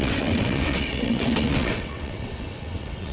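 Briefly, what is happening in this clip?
LHB passenger coaches of an express train rolling past on the track: a steady wheel-on-rail rumble with clatter over the rail joints and a thin high squeal.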